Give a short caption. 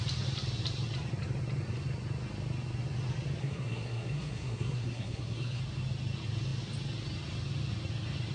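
A motor engine running steadily with a low drone that does not let up.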